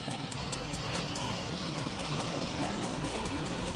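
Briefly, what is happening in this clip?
Light airplane engine starting up and running up, with a whine rising steadily in pitch.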